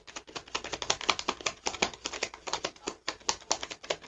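A deck of tarot cards being shuffled by hand: a fast, dense run of crisp card clicks, about a dozen a second.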